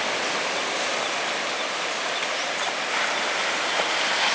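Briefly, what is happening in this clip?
Small waves breaking and washing up a sandy beach, the surf swelling and fading.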